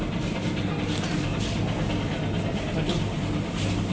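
An engine running steadily, heard as a low, even hum, with a few faint rustles over it.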